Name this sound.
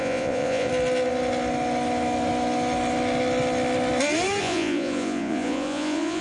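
motorcycle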